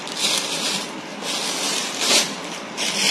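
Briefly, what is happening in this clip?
Rustling and handling noise from garments being picked up off a pile, coming in several short bursts over a steady hiss.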